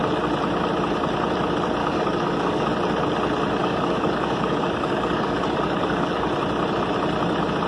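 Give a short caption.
Truck diesel engine running steadily at idle while its exhaust pours out thick white smoke, a fault the owner puts down to either the turbocharger or turned piston rings.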